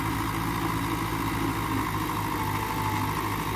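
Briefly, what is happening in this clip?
Mitsubishi BD2E crawler bulldozer's diesel engine running under load as it pushes dirt.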